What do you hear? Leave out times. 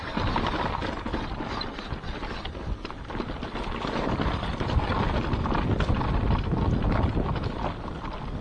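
Mountain bike riding fast down a rough dirt trail: the bike rattles and knocks continually over the bumps, with tyre noise and wind buffeting the microphone.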